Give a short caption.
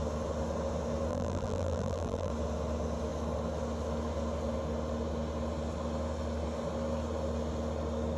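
Diesel engine of a Bobcat compact track loader running steadily at high throttle while it works a grapple through brush.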